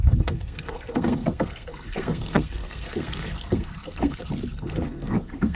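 A round wire-mesh crab pot hauled up by its rope over the side of a small boat, water splashing and streaming off the mesh as it comes out, with knocks and rattles of the pot and rope against the boat. A low wind rumble on the microphone runs underneath.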